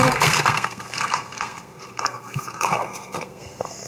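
Plastic tumbler with a straw and lid being handled: a run of irregular small clicks and crackles, busiest in the first two seconds and thinning out toward the end.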